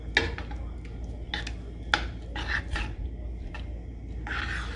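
A metal spoon stirring rice in coconut milk in a stainless steel saucepan, clinking against the pan four times, with a brief scrape near the end.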